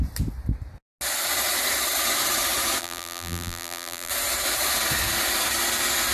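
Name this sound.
power tool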